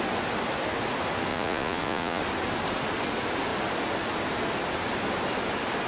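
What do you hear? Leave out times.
A steady, even rushing noise, like running or falling water, with no rhythm or change, and faint voices in the background.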